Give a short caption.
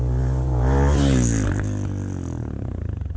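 Dirt bike engines running.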